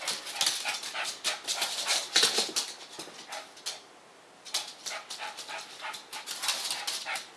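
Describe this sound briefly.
Small fluffy dog moving about on a hardwood floor, its claws clicking and skittering in rapid runs.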